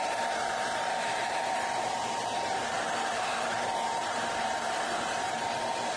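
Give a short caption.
Hair dryer blowing steadily, its motor giving a few steady tones under the rush of air.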